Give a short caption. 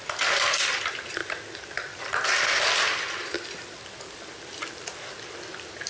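Plastic remote-control toy car knocking and clattering on a tiled floor as a wolfdog puppy noses into it and shakes out the liver treats inside.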